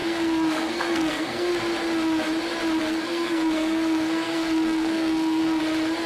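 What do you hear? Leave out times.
High-speed countertop blender blending a sauce.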